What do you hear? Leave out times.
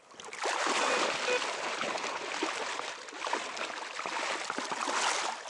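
Water splashing and sloshing beside a kayak in two long spells, with scattered knocks, as a hooked yellowtail kingfish thrashes at the surface and is brought alongside.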